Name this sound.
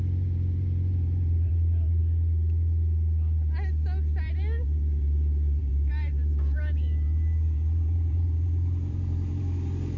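car engine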